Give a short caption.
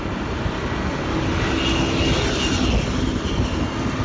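Wind buffeting the microphone and passing road traffic, heard from a moving scooter.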